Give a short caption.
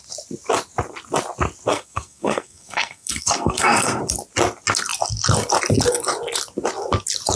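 Close-miked food sounds while a steamed pumpkin-leaf wrap (호박잎쌈) is put together with chopsticks: a run of sharp, wet clicks.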